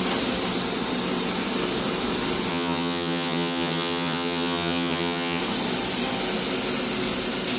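iRobot Roomba e5 robot vacuum running: a steady whirr of its suction fan and brushes with a constant low hum.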